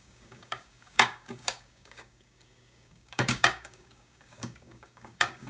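Plastic hand-cranked paper crimper being handled while a silicone wristband is fed into it: irregular sharp clicks and knocks, the loudest about a second in.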